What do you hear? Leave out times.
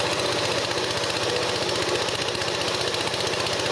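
Rice thresher running steadily while bundles of rice stalks are fed in, a loud continuous mechanical hum with a rushing noise from the threshing.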